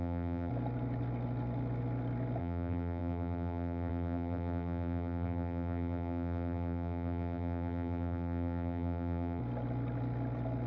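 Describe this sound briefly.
Saltwater aquarium's water pump running: a steady low hum with a constant rush of moving water, unchanging throughout.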